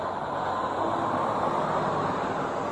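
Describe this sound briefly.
Street traffic.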